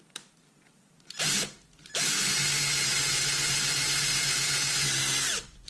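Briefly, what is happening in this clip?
Cordless drill boring bolt holes through a hydrofoil plate and the aluminium anti-ventilation plate of a Suzuki 2.5 hp outboard. It runs in about six spells.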